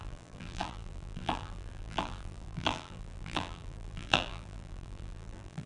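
Kitchen knife chopping pineapple into small pieces on a wooden cutting board: seven sharp knocks of the blade on the board, evenly paced about one every 0.7 seconds, then quieter handling of the pieces after about four and a half seconds.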